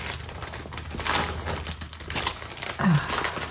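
Clear plastic wrapping on a rolled diamond painting canvas crinkling as it is handled, in irregular crackles.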